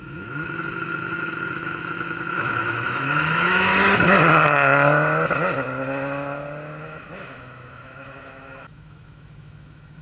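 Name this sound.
rally car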